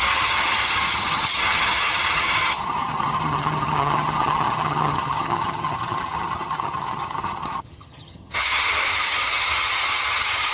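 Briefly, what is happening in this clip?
Compressed air from a duster can's straw hissing at a mouse scroll wheel and spinning it fast, the wheel's notches making a ratcheting buzz under the hiss.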